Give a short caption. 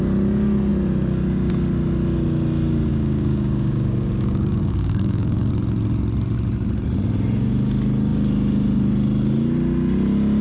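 Can-Am ATV's V-twin engine running under load in deep snow. Its pitch rises and falls again and again as the throttle is opened and eased off.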